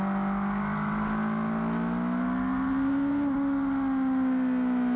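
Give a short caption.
Motorcycle engine running at cruising speed, its note rising and falling gently several times as the throttle is eased on and off.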